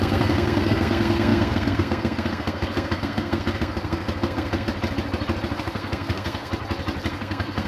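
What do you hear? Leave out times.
Kawasaki Barako motorcycle's single-cylinder four-stroke engine kick-started.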